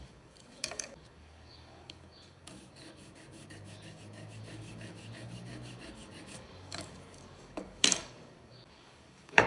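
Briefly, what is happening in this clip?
Wood and hand tools handled on a wooden table: several sharp knocks as pieces of wood and a try square are set down, with soft rubbing and scratching between, as of a pencil marking wood.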